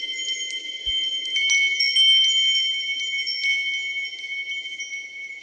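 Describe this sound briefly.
Metal tube wind chimes struck by their wooden striker ball.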